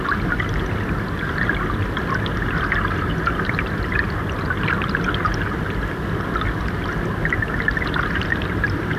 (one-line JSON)
{"title": "Štadviliai, Lithuania, small dam underwater", "date": "2020-07-11 15:40:00", "description": "water falls sfom the small dam and turns the wheel of the mill. hydrophone just several metres away from the dam", "latitude": "55.73", "longitude": "26.20", "altitude": "142", "timezone": "Europe/Vilnius"}